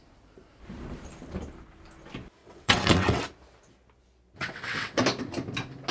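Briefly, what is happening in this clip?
A series of short handling and rustling sounds with clicks and a door.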